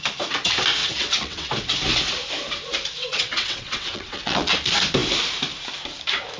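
Labrador Retriever puppy's claws and paws clattering on wooden porch deck boards as it runs after a tossed duck wing: a run of irregular clicks and taps, with a few louder knocks about five seconds in.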